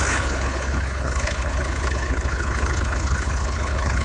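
Diesel engines of a Swaraj 855 and a Farmtrac 60 tractor running under load in a tractor tug-of-war, a steady low pulsing. About half a second in, the higher hiss drops away.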